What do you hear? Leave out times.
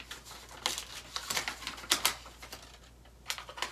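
A small piece of paper being crumpled and rubbed between the hands: dense, fine crinkling and crackling that comes in spells with brief pauses.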